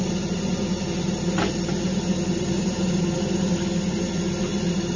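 Heatline gas boiler's fan and pump running with a steady hum, with a single click about one and a half seconds in, as the boiler goes through its ignition sequence without lighting. Fan, pump, air pressure switch and sparks are all working, which leaves the circuit board or the gas valve as the fault.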